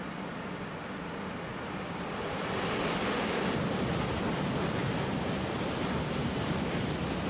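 Shinkansen bullet train passing on the near track at speed: a rushing roar of air and wheel noise that swells about two and a half seconds in and holds loud as the carriages stream past.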